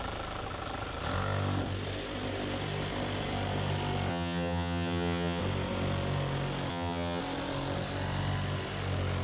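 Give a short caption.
Cordless reciprocating saw cutting through black corrugated plastic culvert pipe.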